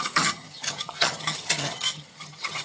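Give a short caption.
A steel smoker box with a chimney, rolling on caster wheels as it is pulled over grass. Its metal body rattles and clanks over the bumps.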